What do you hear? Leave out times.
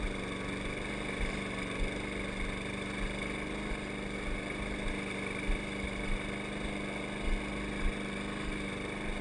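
Walk-behind rotary lawn mower's small gasoline engine running steadily at constant speed while cutting grass, a continuous even drone with a few faint ticks.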